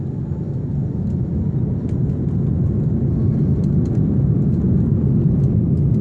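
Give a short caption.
Airbus A330 jet engines spooling up to takeoff thrust, heard from inside the cabin.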